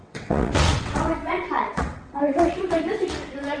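A football kicked hard by a bare foot, with two loud thuds in quick succession about half a second in as the foot strikes the ball and the ball hits a hard surface; a second sharp knock follows about two seconds in.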